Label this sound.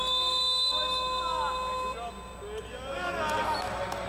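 whistle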